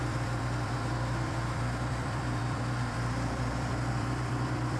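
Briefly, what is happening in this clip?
Wood-Mizer LT40 portable band sawmill running, its engine a steady, unchanging hum as the saw head works a log.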